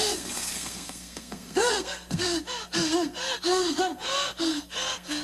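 A woman gasping for breath after a dunking in water: rough, breathy gasps at first, then a quick run of short voiced gasps, about three a second.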